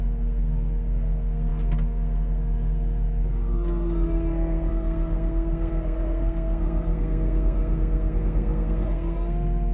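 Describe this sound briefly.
Cat 289D compact track loader's four-cylinder turbo diesel running steadily at high throttle, heard from inside the cab as the machine drags a cherry log on a chain. A steady whine from the tracks' hydraulic drive comes and goes in several long stretches as it pulls.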